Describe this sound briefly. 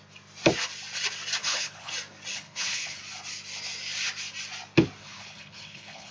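Folded kitchen roll rubbing vegetable oil into the edges of a beech wood chopping board: a scratchy, uneven wiping sound.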